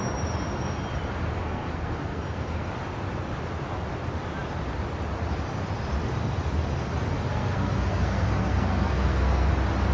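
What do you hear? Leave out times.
City street traffic at night: a steady wash of passing cars and other road vehicles.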